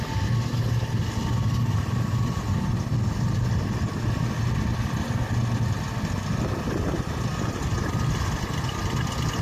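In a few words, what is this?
tractor engine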